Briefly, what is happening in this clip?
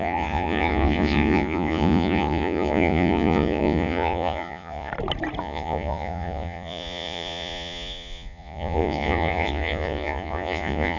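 Scuba diver breathing through a regulator: long, loud rushes of exhaled bubbles streaming past the mask, broken by quieter inhalations.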